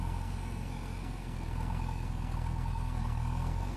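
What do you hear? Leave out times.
JCB 3DX backhoe loader's diesel engine running, revving up and easing back again and again as the loader arms are worked.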